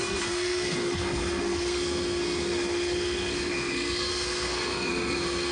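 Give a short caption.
DeWalt wet/dry shop vacuum running steadily, with a constant motor whine.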